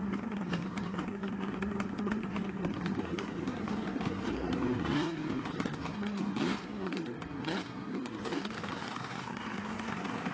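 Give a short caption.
Pro stock race snowmobile's two-stroke engine idling steadily.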